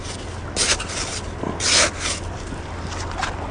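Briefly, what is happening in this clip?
A small hand shovel scrapes into sand a few times.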